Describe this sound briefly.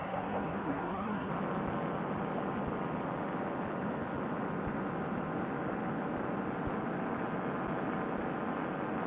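Vittorazi Moster two-stroke paramotor engine and propeller running steadily in flight, mixed with rushing air. It is heard through a narrow-band headset microphone.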